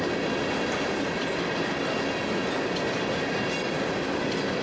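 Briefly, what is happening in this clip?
Open-top coal hopper cars of a CSX freight train rolling past at close range: a steady, unbroken rumble of steel wheels on the rail.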